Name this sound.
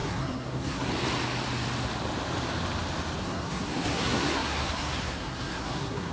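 lake waves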